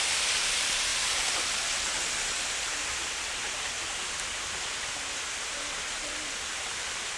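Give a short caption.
Water still running behind a frozen, ice-hung waterfall.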